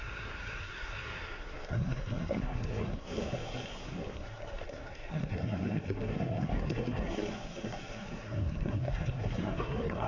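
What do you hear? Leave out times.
Muffled underwater sound from a camera housing.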